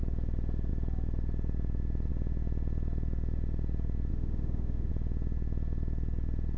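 Steady low drone of aircraft engines with a quick, even flutter, and a faint steady high whine above it.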